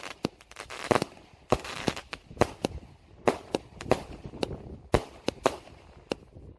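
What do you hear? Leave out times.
Consumer fireworks battery (cake) firing shot after shot into the air.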